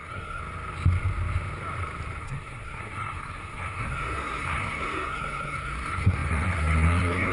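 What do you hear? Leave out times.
Off-road motorcycle engines running steadily.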